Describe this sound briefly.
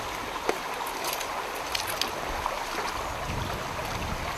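Shallow, rocky moorland stream running: a steady, fairly faint rush of water.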